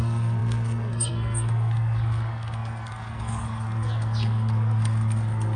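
A steady low hum with faint scattered clicks and taps, as a nuthatch pecks at seed on a wooden bird table. A few short, high bird chirps come about a second in and again near four and a half seconds.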